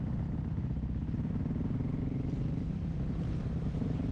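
Motocross bike engine heard up close from on board, running steadily at low revs with a low, even note and no sharp revving.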